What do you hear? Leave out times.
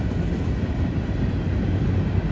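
Freight train of covered hopper cars rolling past, a steady loud noise of steel wheels running on the rails.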